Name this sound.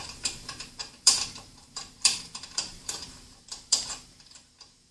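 metal parts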